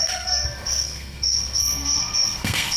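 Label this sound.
insect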